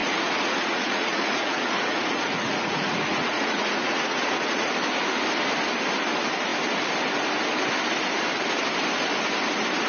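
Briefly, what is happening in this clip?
Steady rain falling, with drops striking an umbrella held overhead.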